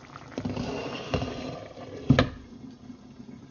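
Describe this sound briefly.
Bean and green-chilli curry bubbling in a pan.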